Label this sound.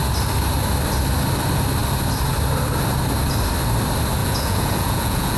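cricket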